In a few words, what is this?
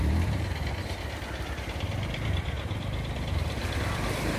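engine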